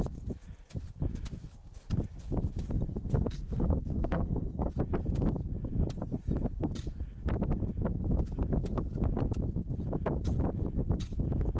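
Gusty wind rumbling on the microphone, with irregular crunching of crampon-shod boots in hard snow.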